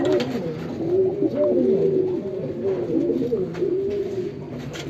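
Domestic pigeons cooing in their loft, several low, wavering coos overlapping without a break.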